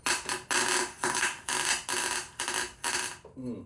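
MIG welder tacking steel deep inside a tube: about seven short bursts of arc sound, each a few tenths of a second, with brief breaks between. The welder finds the sound is not what he wants to hear, and it goes with porosity in the tacks from poor shielding-gas coverage.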